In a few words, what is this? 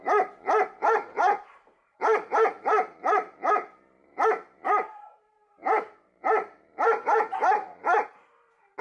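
cat and dog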